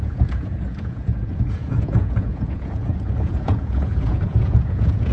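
Cabin noise of a Toyota Hilux pickup driving over rough desert ground: a low rumble of engine and tyres with frequent knocks and rattles, growing louder toward the end.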